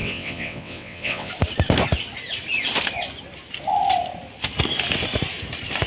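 Handling sounds: a quick cluster of sharp slaps and knocks about two seconds in, and a few lighter knocks later, over faint bird chirps.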